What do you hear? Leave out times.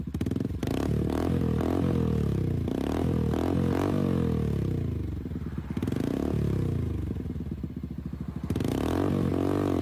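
Homemade 4x4 off-road go-kart's engine revving as it drives.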